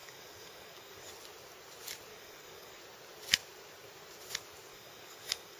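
Hands working kindling for a small campfire: a few short, sharp snaps or scrapes about a second apart, the loudest about three and a half seconds in, over a faint steady hiss.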